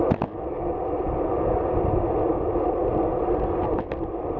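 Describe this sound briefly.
Steady wind rush and road noise from a camera moving with a bicycle on the road.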